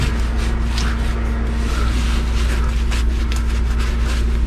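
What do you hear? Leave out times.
Steady low machine hum with a faint steady tone above it, and light rustling of a cloth rag wiping down engine parts and hoses.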